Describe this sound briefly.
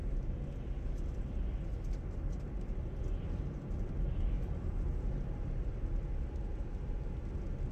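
Steady low rumble of a car driving on a wet road, heard from inside the cabin: tyre and engine noise at cruising speed.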